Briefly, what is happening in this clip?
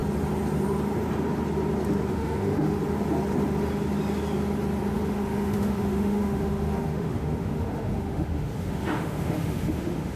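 Diesel engine of a Volvo long-reach excavator running under load while it digs and swings its arm. Its note strengthens and eases as the arm works, with a few sharp knocks along the way.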